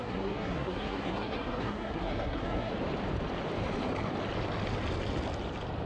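Strong wind buffeting the microphone as a steady low rumble, over the even wash of sea waves.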